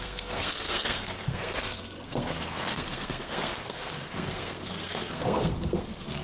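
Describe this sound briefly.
Handling of a cardboard shipping box and its packing by hand: flaps and wrapping rustling and scraping in a string of short, irregular bursts as the contents are dug out.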